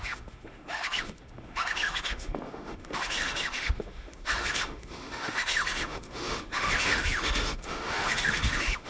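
Baitcasting reel being cranked in short spurts, a scratchy whirring with brief pauses between turns, as the line and lure are retrieved.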